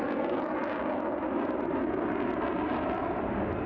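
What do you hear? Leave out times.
F/A-18F Super Hornet's twin jet engines passing at high power.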